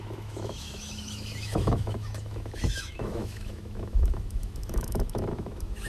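Handling noise in a plastic fishing kayak: crinkling of a plastic bait package with several sharp knocks of gear against the hull.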